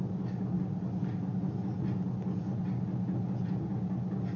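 Marker pen drawing lines on a whiteboard, a few faint short scratches, over a steady low background hum.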